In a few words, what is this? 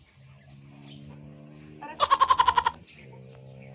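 voice call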